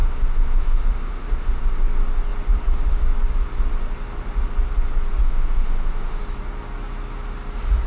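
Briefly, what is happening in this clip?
Low, uneven rumble with a faint steady electrical hum.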